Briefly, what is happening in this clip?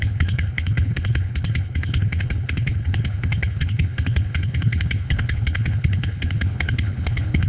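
Harley-Davidson Sportster 883R's air-cooled V-twin idling steadily with a slow, loping three-beat rhythm, through Vance & Hines Short Shots Staggered exhaust pipes. The lumpy three-beat idle comes from tuning with a Twin Tec module and an S&S E carburettor.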